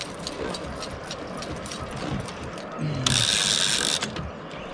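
Fishing reel's ratchet clicking in irregular spurts as a hooked blue catfish works the line, with a louder continuous burst lasting about a second, about three seconds in.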